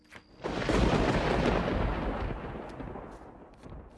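A thunderclap: a sudden loud crack with a deep rumble that rolls off over a few seconds, followed by a few sharp cracks near the end.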